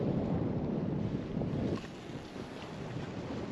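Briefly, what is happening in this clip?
Gale-force wind buffeting the microphone, over choppy sea water below the pier.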